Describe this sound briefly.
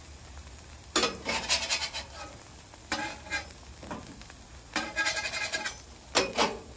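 Metal spatula scraping across a steel flat-top griddle as it slides under and flips cheese crisps, in a series of irregular scrapes and clatters with faint sizzling between them.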